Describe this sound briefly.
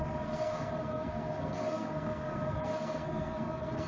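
6040 UV flatbed printer running a nozzle test: a steady machine hum made of several held tones.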